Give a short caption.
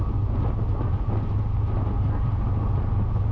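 Ship engine running steadily beside a moored passenger ferry.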